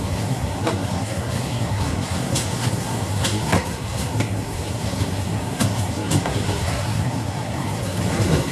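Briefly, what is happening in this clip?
Metal spatula stirring and tossing rice vermicelli in a large stainless steel pan, with scattered clinks and scrapes of metal on metal over a steady sizzle of frying.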